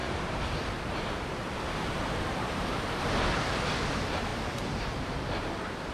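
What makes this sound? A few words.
surf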